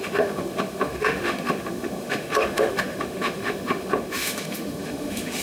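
Sharp chisel scraping excess dried wood filler from the joint between a spindle and an oak chair seat: short, irregular scraping strokes, the loudest two close together about two and a half seconds in.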